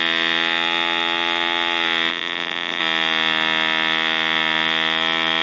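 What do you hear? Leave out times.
Mills 1.3 cc single-cylinder two-stroke model diesel engine running steadily at high revs, its propeller spinning, with a steady, even note.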